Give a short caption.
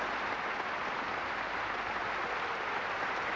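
Large concert-hall audience applauding steadily.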